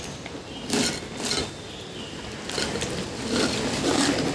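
A hand rummaging in a Pringles can: a few sharp clicks in the first second and a half, then soft scraping and rustling of the stacked chips against the cardboard tube.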